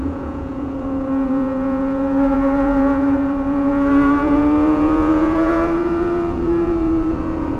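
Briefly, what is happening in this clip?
Kawasaki ZX-25R's four-cylinder engine running under way.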